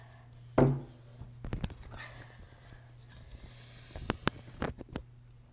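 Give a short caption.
Handling noise.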